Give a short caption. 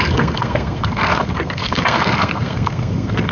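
Lake trout thrashing and splashing at the surface beside a boat hull, with sharp splashes scattered throughout and water slapping against the hull.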